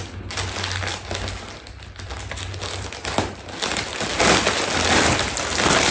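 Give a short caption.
Plastic mailer bag crinkling as it is handled and cut open with scissors, with scattered sharp snips and rustles.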